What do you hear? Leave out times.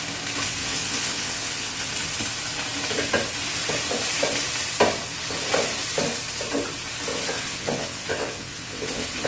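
Food sizzling in a hot oiled pan while being stirred.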